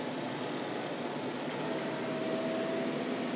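Wheel loader's diesel engine running steadily as the machine drives, heard from inside the cab, with a brief faint whine about one and a half seconds in.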